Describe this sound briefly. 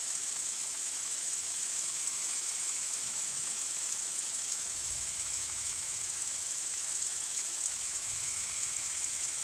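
Steady rain hiss at night.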